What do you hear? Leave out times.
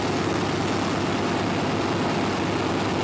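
Chevy 350 small-block V8 with throttle body injection running steadily at idle.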